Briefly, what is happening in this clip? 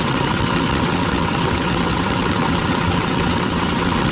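Rear-mounted diesel engine of an intercity coach idling steadily, with its engine hatch open.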